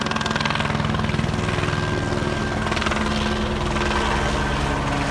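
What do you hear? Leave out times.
Helicopter circling overhead.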